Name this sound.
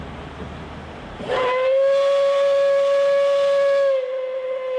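steam whistle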